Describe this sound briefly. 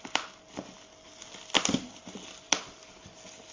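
Black plastic parcel wrapping and packing tape being cut with a knife and pulled apart by hand: crinkling, with about half a dozen sharp snaps and crackles spread through.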